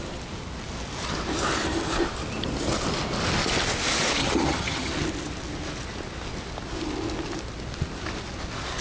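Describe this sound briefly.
A gloved hand digging and scraping in damp soil and rustling the weeds on a dirt bank, with a few sharp clicks and knocks.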